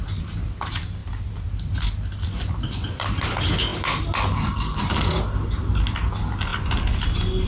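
Budgies pecking and eating, heard as faint, irregular crunching clicks of their beaks, with a couple of sharper clicks about four seconds in.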